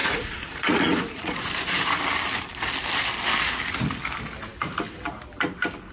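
A knock about half a second in, then plastic wrapping crinkling as a caster wheel is unwrapped. Near the end come a few sharp clicks as the caster's stem is pushed into the socket of a hospital bed leg.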